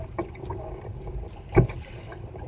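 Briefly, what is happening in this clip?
Paddling a Libra tandem sea kayak through choppy water: paddle blades dipping and pulling, and small waves slapping and splashing against the bow.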